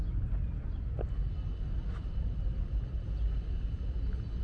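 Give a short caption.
Outdoor park ambience: a steady low rumble.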